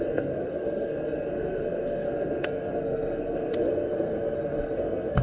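Underwater ambience in shallow sea water: a steady rushing noise with a faint hum, a few scattered faint clicks, and a dull low thump near the end.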